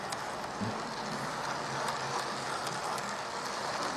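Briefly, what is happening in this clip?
Bachmann USA tank 0-4-0 model locomotive running steadily, its motor and wheels making a continuous whirring rumble with light ticks from the track, as it hauls a ten-coach train with ease at low controller power.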